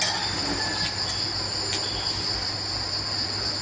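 Steady high-pitched insect chorus, faint, with a couple of light ticks.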